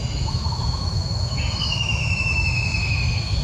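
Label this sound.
insects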